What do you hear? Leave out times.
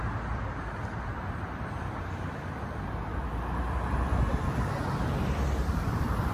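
Steady city street traffic.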